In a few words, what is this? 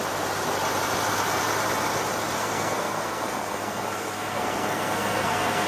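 snowmobile engine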